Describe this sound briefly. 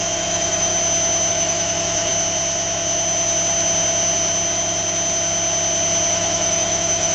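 Electrolux EW 855F washing machine in an interim spin, the drum and motor running at a steady speed: a faint, even hum with a steady high whine.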